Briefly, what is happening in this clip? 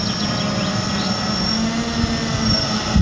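Hexacopter with six Turnigy Park 450 electric motors flying at a distance: a steady propeller hum. Wind rumbles on the microphone.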